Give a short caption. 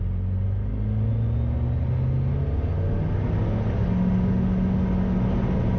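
Sling 4's turbocharged Rotax 914 four-cylinder engine and propeller coming up to takeoff power.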